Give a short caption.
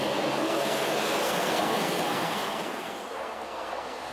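International dump-truck snow plow driving past: its diesel engine running with a heavy rush of tyres on wet, slushy pavement.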